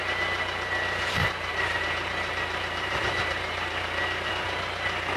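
Steady background hum with a thin, faint high whine running through it, and one soft knock about one and a half seconds in.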